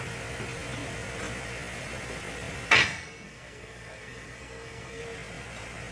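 A heavy diesel engine running steadily at a low rumble, with one sharp knock about two and a half seconds in.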